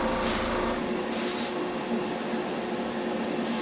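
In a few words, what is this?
airbrush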